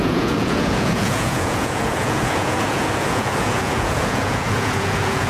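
E5 series Shinkansen passing at speed: a loud, steady rush of air and snow spray that comes in suddenly at the start as the train's nose arrives and holds as the cars sweep by.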